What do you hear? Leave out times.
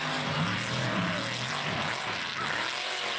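Voodoo mega mud truck's engine running hard as the truck drives the mud track.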